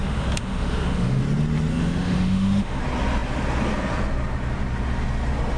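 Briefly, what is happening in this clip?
Car engine and road noise heard from inside the cabin as the car pulls away from a stop and accelerates onto the freeway.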